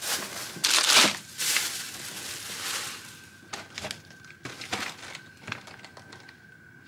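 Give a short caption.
Packaging crinkling and rustling as things are handled, in irregular stretches with several sharp knocks.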